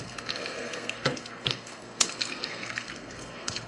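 Bare hands rubbing a thick tandoori marinade into a raw spatchcocked chicken: irregular wet squelches with small sharp smacks.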